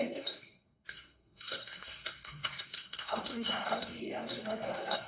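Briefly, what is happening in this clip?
Metal spoon stirring tea in a glass mug, clinking rapidly and repeatedly against the glass.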